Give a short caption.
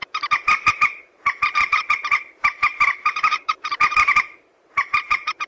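Common moorhen calling, played as a hunting lure call: a few longer, wavering notes.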